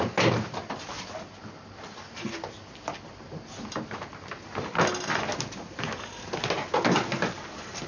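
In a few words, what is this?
door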